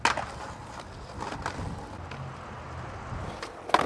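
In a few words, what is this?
skateboard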